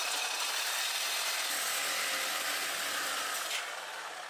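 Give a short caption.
A power tool cutting through a metal exhaust pipe.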